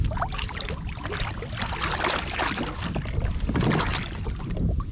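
Someone climbing aboard a plastic fishing kayak from shallow water: irregular splashing and sloshing of feet in the water and rustling of gear, with a louder thump on the hull about three and a half seconds in as he sits down on the seat.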